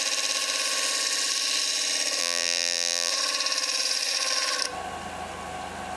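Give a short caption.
Abrasive sanding against a segmented wooden bowl spinning on a wood lathe, a steady hiss cut into two stretches.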